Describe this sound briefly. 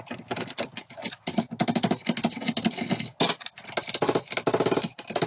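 Hammer blows on a punch driven into the steel top suspension arm of a classic Mini held in a bench vice: sharp metal-on-metal knocks in quick irregular runs, breaking up the old needle roller bearing to get the little needles out.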